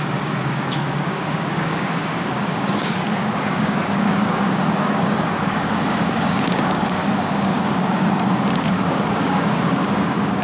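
Car engine running, heard from inside the cabin as a steady low hum, with a few faint clicks.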